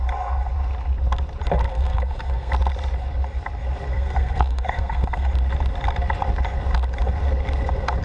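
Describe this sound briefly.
Mountain bike rolling fast over a bumpy forest trail. Wind and vibration on the microphone make a steady low rumble, with frequent small rattles and knocks from the bike.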